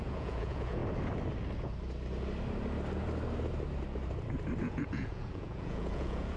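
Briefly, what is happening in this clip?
Small motor scooter engine running under steady wind noise buffeting the microphone while riding along.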